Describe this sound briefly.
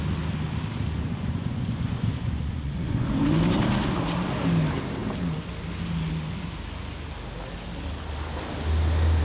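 Sports-car engines passing one after another on a wet street, among them a Porsche 991 GT3, a Mercedes SLS AMG and a Porsche 991 GT3 RS, with tyre hiss from the wet road.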